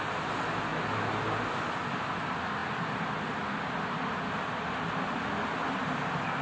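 Steady city traffic noise, an even rushing hum with no distinct events.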